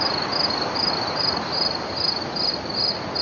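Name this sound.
cricket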